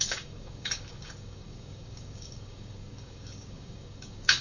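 A few short, sharp clicks and snaps from hands working the wire leads and test clips on a small DC brush motor: a couple near the start, one about a second in and a louder one near the end. Under them is a faint, steady low hum.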